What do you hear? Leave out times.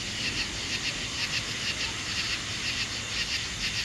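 Steady chorus of night insects, many rapid high-pitched chirps pulsing over one another.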